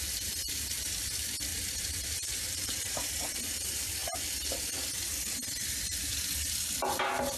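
Steady high-pitched hiss throughout, with a few faint ticks. Near the end comes a short, louder pitched vocal sound.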